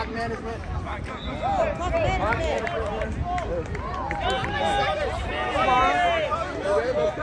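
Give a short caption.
Several people on a sports sideline talking and calling out at once, indistinct chatter with no single clear voice and a few louder shouts.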